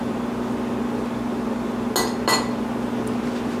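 Two short, sharp clinks of a metal table knife about a third of a second apart, a little past halfway, as the knife is used to top a Kong with cream cheese. A steady low hum runs underneath.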